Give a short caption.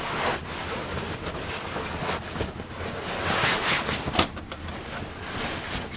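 Fabric rustling in uneven swells as a person lies down and settles under bedding.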